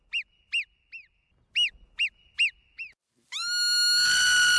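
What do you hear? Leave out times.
Marmot calls: a quick run of about eight short, high chirps.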